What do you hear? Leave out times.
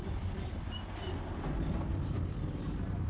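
Street traffic: vehicle engines running steadily past, with people talking in the background.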